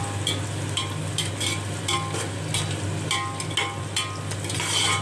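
Sliced onions sizzling in hot sunflower oil on full flame, stirred with a perforated metal slotted spoon in a large metal pot. The spoon scrapes and knocks the pot, giving several short clinks that ring briefly over the steady sizzle.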